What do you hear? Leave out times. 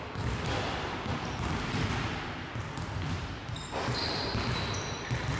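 Basketball being bounced on a hardwood gym floor.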